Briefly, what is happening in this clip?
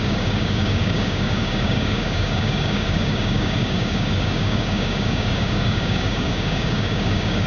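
Steady rushing noise with a low hum underneath, unchanging throughout: a running truck and its ventilation heard inside the cab.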